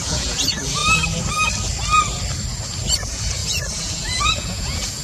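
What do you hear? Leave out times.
Baby macaque crying.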